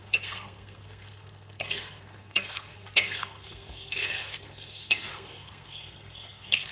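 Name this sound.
stirring wok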